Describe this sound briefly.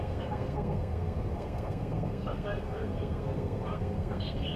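Steady running rumble of a 285-series electric sleeper train, heard from inside a compartment. The conductor's announcement comes faintly through the compartment speaker on top of it, too quiet to make out.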